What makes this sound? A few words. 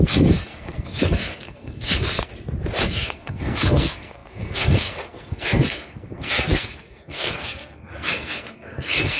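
breathing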